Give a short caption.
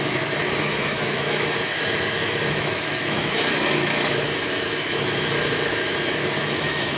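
Black+Decker electric hand mixer running steadily, its beaters whirring through cake batter in a glass bowl, with a few faint clicks here and there.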